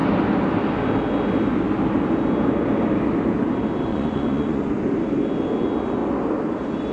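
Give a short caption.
Jet noise from a FedEx Airbus A300-600 freighter's twin turbofan engines as it climbs out after takeoff, a deep steady roar that slowly fades as the aircraft recedes.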